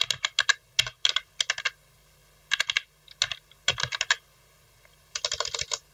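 Computer keyboard typing in about six short bursts of rapid keystrokes, with pauses between them.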